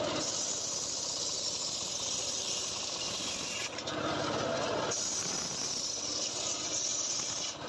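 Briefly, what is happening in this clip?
A large homemade circular saw bench ripping jowar wood planks, the blade cutting with a loud, high rasping hiss.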